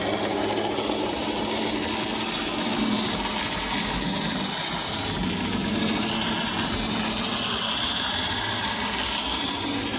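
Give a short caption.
Model railway diesel locomotive and its coaches running along the track.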